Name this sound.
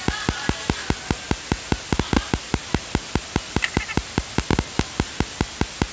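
clicking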